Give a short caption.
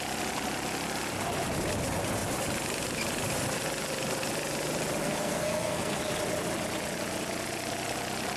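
Rental kart engine running hard from an onboard camera, its pitch rising and falling as the driver accelerates and lifts through the corners.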